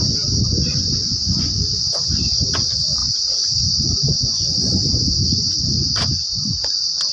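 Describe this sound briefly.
Insects buzzing steadily at a high pitch, over a low, uneven rumble.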